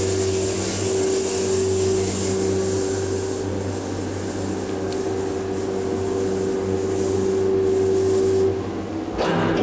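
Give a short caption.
KONE hydraulic elevator travelling slowly upward, heard from inside the car: a steady hum from the hydraulic pump unit with a high hiss.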